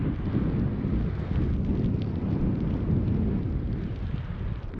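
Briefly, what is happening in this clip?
Snowboard sliding through fresh snow with wind buffeting the helmet-mounted camera's microphone: a loud, continuous deep rushing that swells and eases with the rider's turns.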